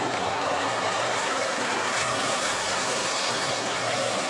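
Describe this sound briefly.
A pack of IMCA Modified dirt-track race cars with V8 engines running hard in a continuous loud drone, the engine notes rising and falling as cars accelerate and pass.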